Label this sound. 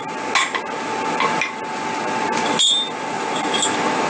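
hammer on anvil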